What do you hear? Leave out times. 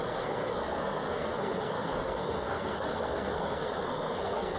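Oak Creek's shallow riffles rushing steadily over and around boulders.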